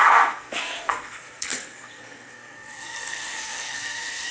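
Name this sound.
gas torch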